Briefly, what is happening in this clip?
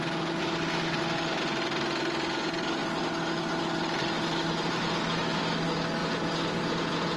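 Forage harvester's knife drum spinning at speed off the tractor, with the built-in sharpener's grindstone being run across the knives to sharpen them.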